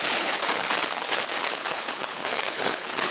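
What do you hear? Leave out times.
Dense, steady crackling hiss: interference from a faulty recording microphone. The MAN Lions City Hybrid bus, running on electric power with its diesel engine off, is all but inaudible under it.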